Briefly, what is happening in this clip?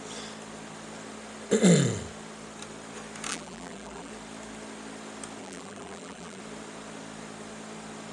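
Steady electrical hum, with faint scattered clicks and rustles of chair cane strands being woven by hand.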